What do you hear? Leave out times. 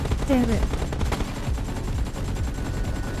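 Rapid automatic gunfire, a continuous dense volley of shots.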